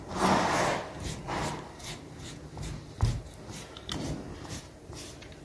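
Silicone pastry brush spreading melted butter and oil over a thin sheet of rolled dough: faint soft swishing strokes, with a short tap about two and a half seconds in.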